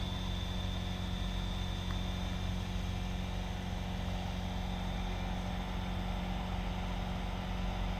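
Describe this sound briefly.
Moragon M-1 light aircraft's piston engine and propeller running steadily, heard from inside the cockpit in flight.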